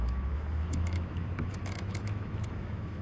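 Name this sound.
wind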